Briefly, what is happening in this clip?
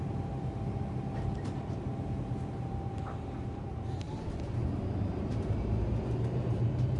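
Inside the cabin of a MAN A69 18.320 bus: its 10.5-litre MAN D2066LUH six-cylinder diesel and Voith DIWA automatic drivetrain running on the move.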